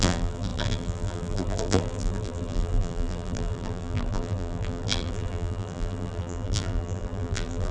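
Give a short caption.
Scattered light clicks, taps and knocks of hand tools and metal parts being handled while wiring a circuit breaker into an electrical panel, over a steady low hum.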